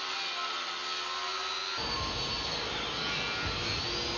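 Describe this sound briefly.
Angle grinder with a cutoff wheel cutting through a steel frame crossmember bar: a steady whine over a dense hiss as the disc bites into the steel.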